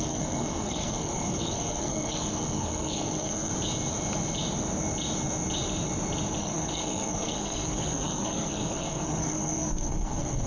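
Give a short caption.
Insects chirping over a steady high buzz.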